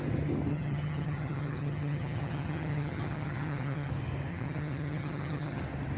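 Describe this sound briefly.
Steady low hum of a running motor, mixed with wind noise on the microphone.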